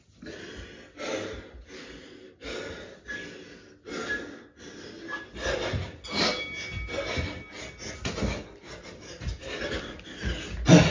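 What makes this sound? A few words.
panting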